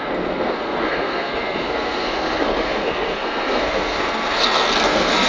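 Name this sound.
steam locomotive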